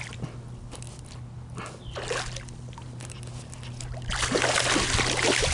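A hooked pickerel thrashing and splashing at the water's surface. It starts about four seconds in and is the loudest sound, following a quieter stretch of light water noise and a few small clicks.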